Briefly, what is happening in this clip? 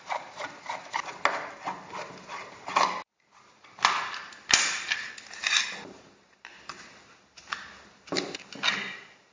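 Metal and plastic parts of an old desk fan being handled and taken apart by hand: scattered clicks, knocks and light rattles.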